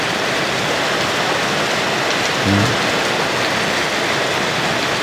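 Light rain falling steadily with no wind: an even hiss of drops.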